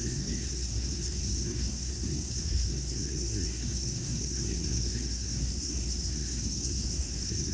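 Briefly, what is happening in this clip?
Steady high-pitched chorus of insects singing, over a low, constant background rumble.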